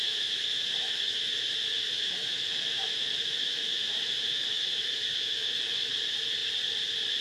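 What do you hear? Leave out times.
Steady, high-pitched insect chorus, an unbroken drone that holds the same pitch and level throughout.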